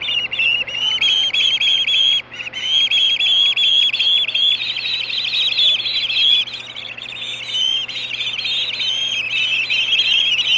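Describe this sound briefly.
Ospreys screaming on the nest: loud, rapid, repeated high-pitched calls from the chicks and the arriving adult.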